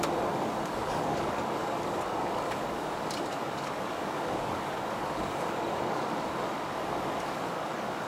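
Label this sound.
car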